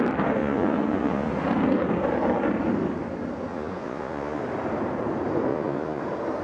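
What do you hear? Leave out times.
Lockheed Martin F-35 fighter flying a display overhead.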